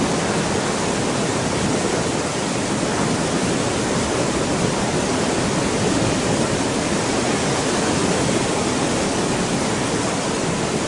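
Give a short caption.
Steady, even rushing noise like pink noise, unchanging throughout: the masking layer of a subliminal audio track, under which the affirmations are meant to be inaudible.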